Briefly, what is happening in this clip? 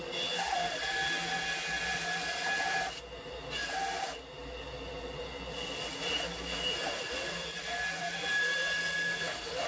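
Band saw running with a steady whine while its blade cuts through a block of pine, the rasp of the cut riding over the motor.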